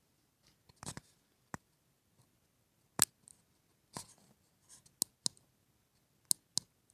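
Handling noises: a dozen or so sharp, irregular clicks and a few brief rustles, with no steady sound between them.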